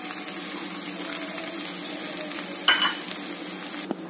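Chilli bread sizzling in a frying pan, a steady hiss with one sharp clack about two and a half seconds in. The sizzle cuts off suddenly near the end.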